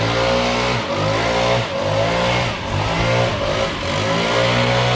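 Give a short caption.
Small two-stroke engine of a handheld lawn tool running.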